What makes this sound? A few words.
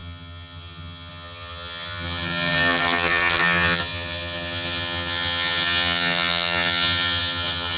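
motorcycle engine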